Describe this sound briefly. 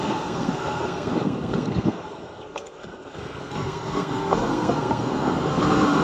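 Motorcycle being ridden.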